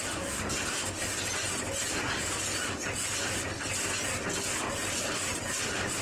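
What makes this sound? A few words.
loader wagon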